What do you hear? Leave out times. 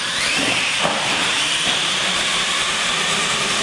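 R/C monster trucks racing: a steady high hiss of electric motors, gears and tyres on a concrete floor.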